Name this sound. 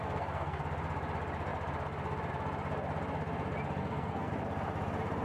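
miniature train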